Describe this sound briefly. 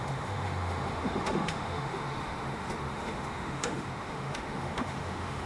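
Diesel railcar engine idling steadily with a low hum, and a few sharp clicks now and then.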